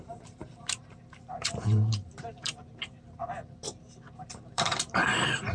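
A person chewing pig's trotters (jokbal) close to the microphone, with scattered wet mouth clicks and smacks. There is a short closed-mouth 'mm' about two seconds in and a loud breathy exhale with an 'ah' near the end.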